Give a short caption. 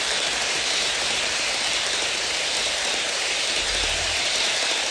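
HO scale model trains rolling on sectional track: a steady rushing hiss of metal wheels on the rails.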